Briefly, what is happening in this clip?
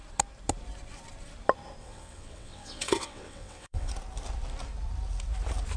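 Knife chopping on a wooden chopping board.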